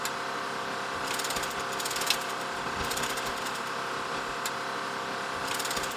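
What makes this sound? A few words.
helicopter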